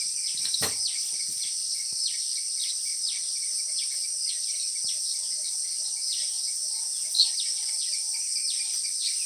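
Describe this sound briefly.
A chorus of insects chirring in a steady high-pitched drone.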